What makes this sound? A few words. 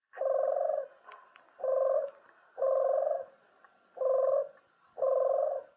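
dove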